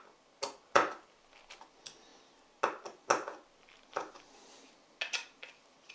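About ten irregular sharp clicks and taps of hard plastic and metal parts as an LED projector headlight module is handled and a screwdriver is worked in it during reassembly.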